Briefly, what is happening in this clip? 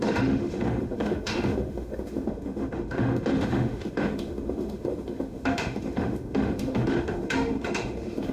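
A spatula stirring a thick yogurt-and-spice sauce in a stainless steel pot: repeated clacks and scrapes against the pot, over a steady low hum.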